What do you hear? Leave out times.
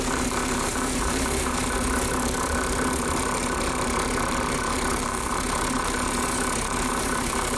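Drill press motor running steadily, spinning a wet sanding drum with a stone held against it as it is shaped into a cabochon.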